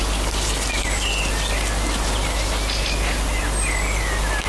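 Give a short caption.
Small birds chirping and twittering on and off in the background, over a steady outdoor ambience with a constant low rumble.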